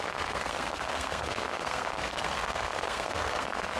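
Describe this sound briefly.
Heavy rain falling steadily, the drops pattering on an umbrella.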